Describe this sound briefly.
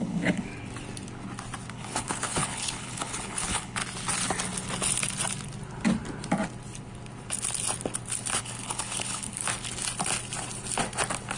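Plastic packaging and bubble wrap being crinkled, pulled and torn open by hand: a long run of irregular crackles and sharp clicks, with a few short squeaky falling tones.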